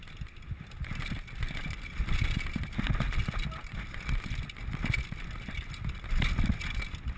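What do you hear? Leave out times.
Mountain bike running fast down a dirt forest trail: a steady rumble of tyres and wind on the microphone, with frequent sharp knocks and clatters as the bike hits bumps and lands.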